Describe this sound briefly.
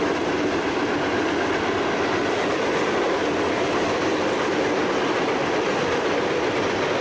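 Freight train of tank cars rolling past, a steady rumble of steel wheels on the rails.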